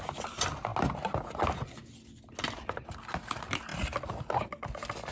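Cardboard packaging and plastic parts handled by hand: irregular clicks, taps and light rustles as a cable is worked out of a cardboard box insert, with a short lull about two seconds in.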